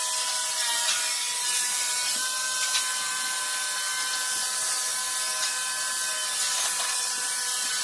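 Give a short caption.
Electric angle grinder fitted with a sanding drum, running with a steady whine as it sands the curved inside edges of a pine board. Its pitch shifts slightly a few times as it is pressed into the wood.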